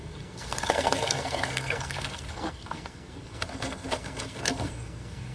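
Wet concrete splashing and slopping into a baluster mold, starting about half a second in, then the squelch and small clicks of a steel rod worked up and down in the wet concrete to drive out air pockets.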